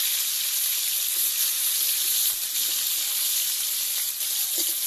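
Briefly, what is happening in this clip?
Pieces of mrigal fish sizzling in hot oil in an iron karahi while a spatula turns them.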